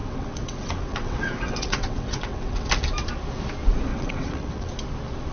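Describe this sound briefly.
Computer keyboard being typed on: faint, irregular keystroke clicks as a username and password are entered.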